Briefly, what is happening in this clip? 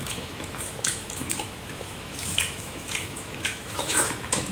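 Eating sounds of a person eating rice by hand from a banana leaf: irregular wet clicks and smacks from chewing and from fingers mixing curd rice.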